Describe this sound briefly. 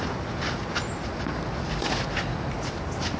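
Tennis balls struck by rackets in a steady rally.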